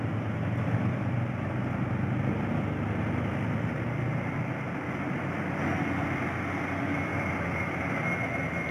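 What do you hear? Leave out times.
Diesel engine of a cargo truck labouring up a steep hairpin bend, mixed with passing motorcycles and road traffic.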